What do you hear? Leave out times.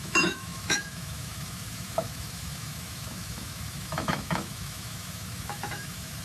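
Diced carrots, onion and green peas sizzling steadily in a nonstick frying pan while a spatula stirs them, with scattered clicks and scrapes of the spatula against the pan.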